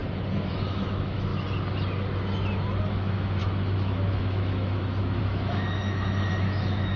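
Steady low electric hum under a faint background hiss, with a faint high whine coming in about five and a half seconds in.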